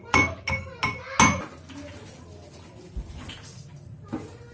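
A pestle pounding spices and onion in a metal mortar: five ringing metallic strikes about three a second, stopping after about a second and a half.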